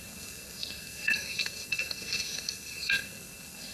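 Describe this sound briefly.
Sparse light taps and clicks of a rolling pin and fingers on a stone counter as a thin atta-dough momo wrapper is rolled out and its edges pressed thin.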